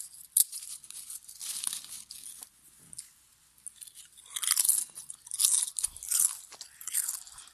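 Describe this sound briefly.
Crisp potato chips crunching close to the microphone as they are bitten and chewed, in quick irregular crackles, with chips rustling against a foil packet as a hand picks through them.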